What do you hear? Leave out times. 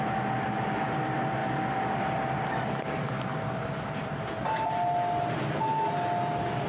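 MTR M-Train electric multiple unit running, heard from inside the passenger car: a steady rumble of wheels and traction gear with a held motor whine.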